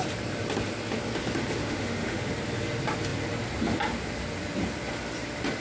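Small dollhouse toys and furniture handled by a child, giving scattered light clicks and taps, about six in all, over a faint steady hum.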